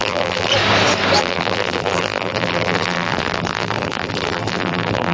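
Several rallycross cars racing, their engines running hard with a steady drone and frequent sharp cracks from the exhausts.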